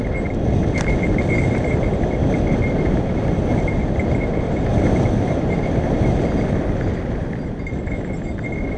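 Wind buffeting a helmet-mounted camera and mountain bike tyres rumbling over a dry dirt singletrack on a fast descent. A cheap bell hung loose on the bike jingles with the bumps, and there is one sharp click about a second in.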